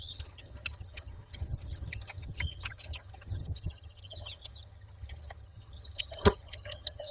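Golden eaglet tearing at and plucking its prey, a young bird, on the nest. Irregular small clicks and snaps, with a few soft low thumps about one and a half, two and a half and three and a half seconds in and a sharper knock near the end.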